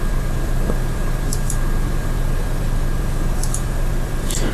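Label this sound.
computer mouse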